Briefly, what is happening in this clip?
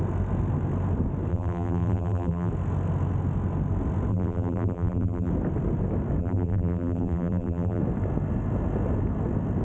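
Motor scooter riding along a paved road: a steady low engine hum under constant wind rush on the microphone.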